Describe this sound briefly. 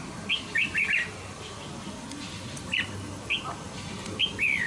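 Red-whiskered bulbuls singing.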